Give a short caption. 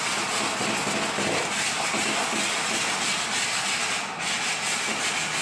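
Charcoal scratching and rubbing across drawing paper in many short, quick strokes as a dark area is filled in.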